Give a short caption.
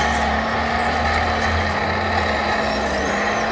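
Radio-controlled scale trucks running, with steady truck-like engine noise and hissing; a low engine rumble swells and fades several times.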